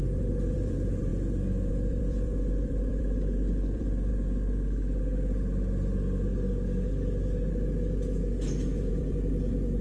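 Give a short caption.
Steady, loud low rumble, unchanging throughout.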